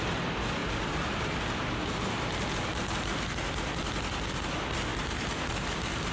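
Fireworks on a ceremonial cart going off in a rapid, unbroken string of bangs and crackles, loud and steady throughout.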